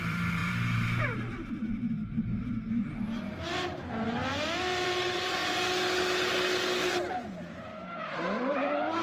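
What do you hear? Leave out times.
Nissan Silvia S15's swapped-in 1JZ-GTE turbocharged straight-six revving up and down again and again while drifting, with strong bass when heard on board.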